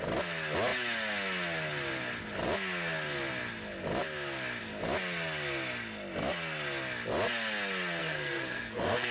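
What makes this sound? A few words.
motorcycle engine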